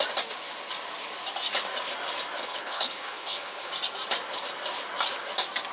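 Noodles stir-frying in a wok: a metal ladle clinks and scrapes against the wok in irregular sharp strikes over a steady sizzling hiss.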